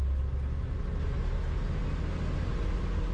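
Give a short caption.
Hudson Big Boy pickup's 212 cubic inch straight-six engine running, heard from inside the cab as the truck pulls away, its pitch rising as it accelerates.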